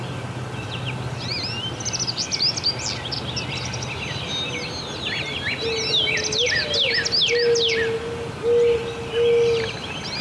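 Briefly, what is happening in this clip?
Wild birdsong.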